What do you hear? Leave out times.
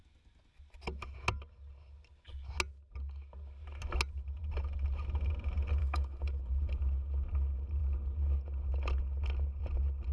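Vehicle ride picked up by a mounted action camera: heavy, steady wind and road rumble.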